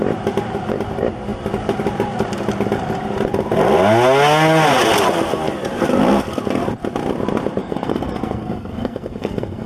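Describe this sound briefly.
Gas Gas two-stroke trials motorcycle engine running at a low, uneven idle with small throttle blips.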